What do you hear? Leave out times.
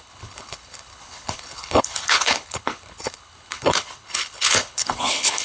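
Pocket knife cutting into a cardboard mailer as the package is handled: a scatter of short, sharp scrapes and crackles.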